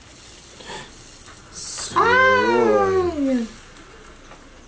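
A cat meowing once: a single long meow of about a second and a half, about two seconds in, that rises and then falls in pitch.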